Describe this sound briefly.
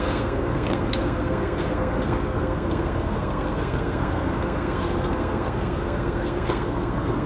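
Steady low machine hum with scattered light clicks and scuffs from dogs moving about a kennel and through its doorway.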